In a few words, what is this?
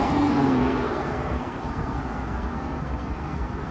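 car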